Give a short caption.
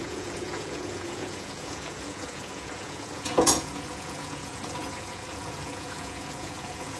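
Pan of tomatoes and broth simmering on the hob, a steady bubbling hiss under a faint hum.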